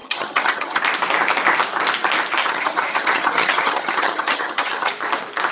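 Audience applauding: many people clapping at once, coming in strongly just after the start and keeping up.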